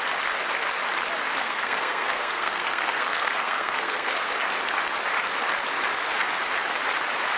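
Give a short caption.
Large concert audience applauding steadily, a dense unbroken wash of clapping.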